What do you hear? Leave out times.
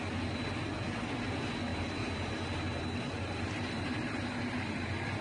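Machinery of a puffed-snack extrusion line running: a snack extruder, dryer and flavouring drum with its conveyor.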